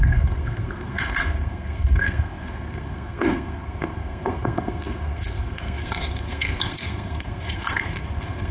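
Hands handling a plastic gashapon capsule and unwrapping its contents: sharp plastic clicks and crinkling of the paper insert and plastic bag, with a few low bumps early on. The loudest click comes about three and a half seconds in, then a dense run of crinkles and clicks follows.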